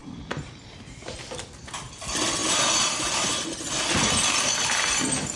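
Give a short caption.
Metal chain rattling and clinking in several irregular stretches.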